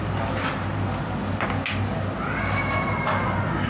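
Two light clinks of steel kitchenware about one and a half and two seconds in, then a faint drawn-out high cry that sounds like a cat's meow, over a low steady hum.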